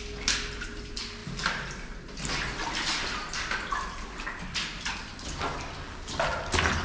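Footsteps on the wet concrete floor of a corridor, splashing lightly, a step about every half second.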